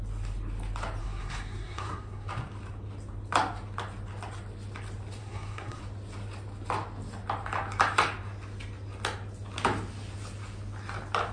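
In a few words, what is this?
knocking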